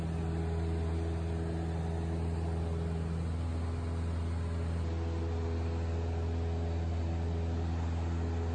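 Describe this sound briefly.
Cessna 172's piston engine and propeller at takeoff power through the takeoff and initial climb, heard inside the cabin as a steady drone.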